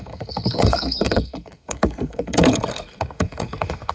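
Knocks and clunks of drink containers and ice being handled, the loudest about a second in and again at about two and a half seconds.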